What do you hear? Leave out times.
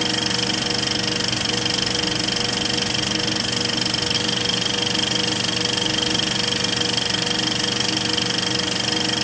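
8mm film projector running: a steady mechanical whir with a thin, constant high whine, unchanging throughout.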